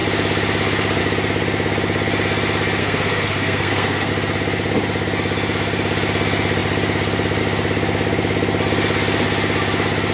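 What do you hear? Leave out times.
Log band sawmill running steadily with a constant low hum while its blade saws logs into square beams.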